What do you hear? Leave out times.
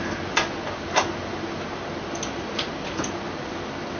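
Mountain bike drivetrain being worked by hand.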